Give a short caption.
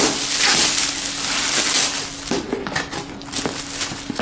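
Gift wrapping paper crinkling and rustling as it is pulled open, in a series of short, sharp rustles.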